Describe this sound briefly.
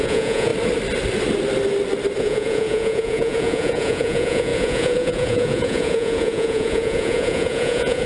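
Electric go-kart motor heard from a camera on the kart, a steady whine that rises and falls with speed through the corners, over tyre and track noise.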